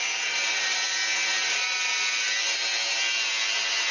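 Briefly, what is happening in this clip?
Angle grinder cutting into the steel shell of an air tank, a loud, steady, high-pitched grinding.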